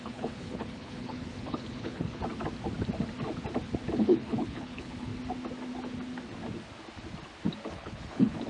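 Steady hum of a bass boat's electric trolling motor, which stops about two-thirds of the way through, with scattered light knocks on the boat.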